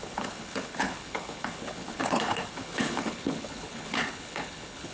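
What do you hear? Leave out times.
Plastic Lego bricks clicking and clacking as a hand handles and pulls apart a brick-built model.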